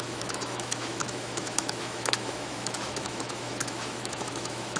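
Typing on a 2009 unibody MacBook Pro's built-in keyboard: quick, irregular key clicks.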